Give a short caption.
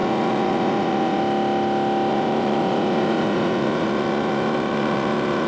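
Boeing 777-200ER turbofan engine at climb power, heard from a cabin seat beside it: a steady drone with one strong humming tone and several fainter steady tones above and below it.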